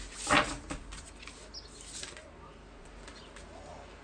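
Oracle cards being handled as one is drawn from the deck: a brief sharp rustle of card stock about half a second in, then a few faint light taps and slides.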